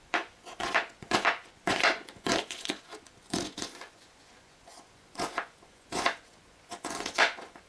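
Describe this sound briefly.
A chef's knife slicing an onion half on a cutting board.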